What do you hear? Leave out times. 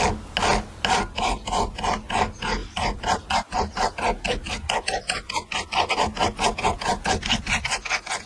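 Thin hand file rasping back and forth on the copper bit of a soldering iron held in a vise, filing the tarnished copper back to bright metal.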